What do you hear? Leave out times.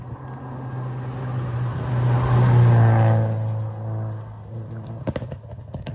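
Rally cars at full throttle climbing a hill road, passing one after another: three loud passes, each engine note rising as the car approaches and dropping in pitch as it goes by, the first the loudest.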